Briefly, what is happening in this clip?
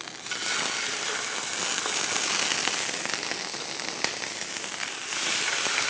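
Two zander fillets frying skin-side down in lightly warm oil in a non-stick pan.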